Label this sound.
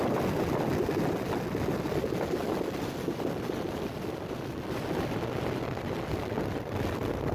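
wind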